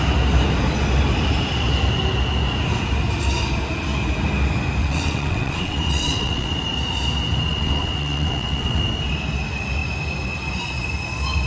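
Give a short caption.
R160 subway train running through an underground station with a loud, heavy rumble.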